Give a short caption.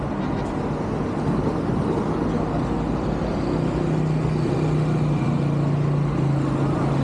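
Street traffic: a steady din of passing cars and motorcycles.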